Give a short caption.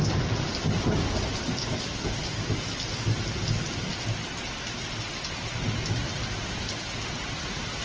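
Thunderstorm: steady rain falling on the leaves of an apple tree.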